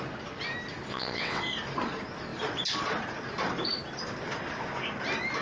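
Several caged canaries and finches giving short, scattered chirps and whistled call notes, with one sharper, louder note about halfway through.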